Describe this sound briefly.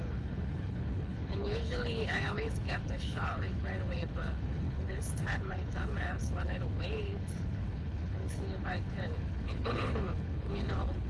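Loud, steady low rumble of road and engine noise inside a moving car's cabin, under a woman's talking.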